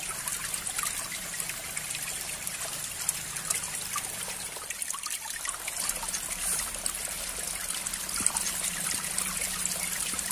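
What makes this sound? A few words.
water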